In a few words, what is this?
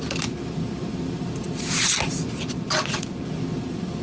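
trading cards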